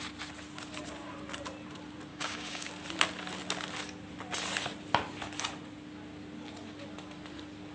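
Paper rustling and crinkling in short bursts, with a few soft clicks, as a notebook page is turned over to a fresh sheet, over a faint steady hum.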